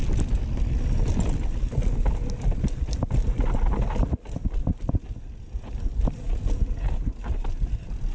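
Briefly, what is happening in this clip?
Mountain bike riding down a rocky dirt singletrack: tyres roll over dirt and loose stones, and the bike rattles with many quick sharp knocks over a low wind rumble on the microphone.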